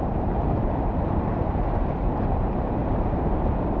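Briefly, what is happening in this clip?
Wind rushing over the microphone of a camera on a moving bicycle.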